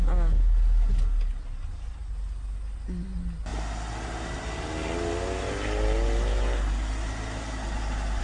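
Camper van driving, heard from inside the cab: a steady low engine and road rumble. About three and a half seconds in, a louder even road hiss takes over, and the engine note rises for a couple of seconds as the van accelerates.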